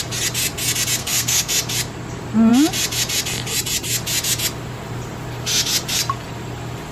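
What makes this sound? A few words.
wren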